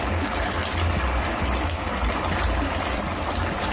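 About a cup of cooking oil poured into a hot wok of cooked beef mince and potatoes: a steady gushing pour over a low, steady rumble.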